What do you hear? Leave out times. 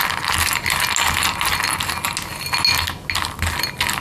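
Metal spoon stirring caramel-coated almonds and macadamia nuts through melted chocolate in a glass bowl.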